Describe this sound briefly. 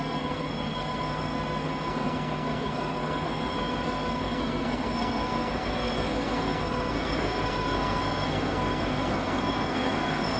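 Diesel-electric locomotive moving slowly, hauling track-maintenance machines: a steady engine hum with a high, even whine over it, growing gradually louder as it draws near.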